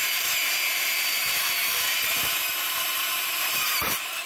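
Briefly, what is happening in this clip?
Corded circular saw cutting through a wooden board with a steady, high whine.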